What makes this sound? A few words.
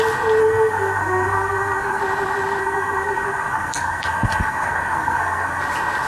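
toddler voice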